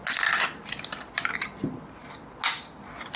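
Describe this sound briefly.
Sharp snaps and cracks of 3D-printed PLA support material being broken off a printed part by hand. About a dozen irregular snaps, with quieter crackling between them.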